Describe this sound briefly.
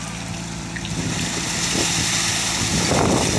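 Tata Hitachi hydraulic excavator's diesel engine running steadily.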